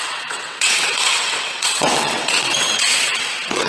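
Table tennis ball being hit back and forth in a fast rally: a rapid series of sharp clicks of the celluloid-type ball off the rubber bats and the table top, several hits a second, each with a short ring of hall echo.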